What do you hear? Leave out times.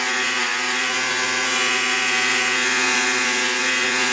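PAW 100 1 cc two-stroke model diesel engine running at high speed with a high-pitched buzz.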